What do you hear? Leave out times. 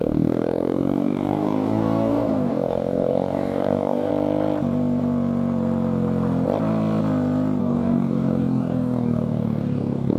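Motorcycle engine running on the move, its pitch climbing and falling back again and again as it accelerates and eases off through the gears.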